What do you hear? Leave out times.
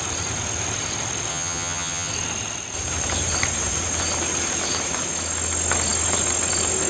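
Crickets chirping outdoors in a steady high-pitched chorus.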